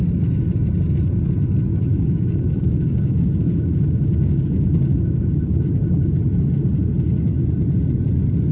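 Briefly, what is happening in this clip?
Steady low rumble of a Boeing 737-800's CFM56 jet engines and airflow heard inside the cabin.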